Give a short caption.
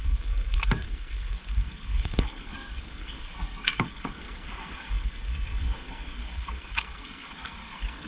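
Kayak paddling: double-bladed paddles dipping into calm water beside a plastic tandem kayak, with scattered sharp splashes and knocks of the strokes, over a steady low rumble.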